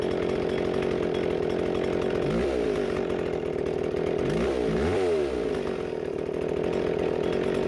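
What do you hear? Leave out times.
McCulloch Pro Mac 610 two-stroke chainsaw running, revved up and down several times.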